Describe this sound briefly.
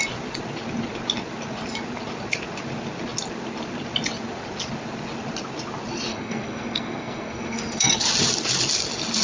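Close-up eating sounds: noodles being chewed and slurped, with scattered sharp clicks of a metal fork against a ceramic bowl.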